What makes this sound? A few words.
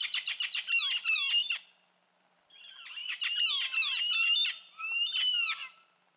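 parrot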